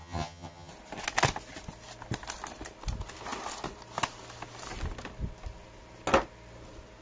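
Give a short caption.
Toy packaging being handled: a plastic bag and paper instruction sheets crinkling and rustling, with irregular taps and clicks, over a faint steady hum.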